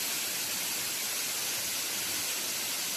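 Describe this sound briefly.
Waterfall in strong flow: a steady, unbroken rush of falling water, with no change in level.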